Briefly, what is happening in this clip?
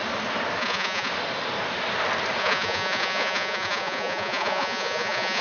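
Boeing 787-8 Dreamliner's jet engines at take-off power during the take-off roll and lift-off: a steady rushing noise with a faint high whine.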